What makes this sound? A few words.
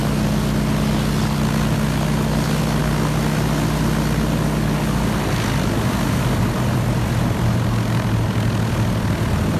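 aircraft engine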